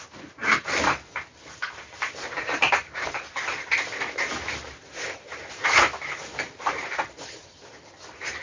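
Hands rummaging in a cloth bag full of metal-rimmed glass gas-mask eyepiece outserts: rustling fabric with irregular clicks and clinks as the outserts knock together, the sharpest about half a second in and about five and a half seconds in.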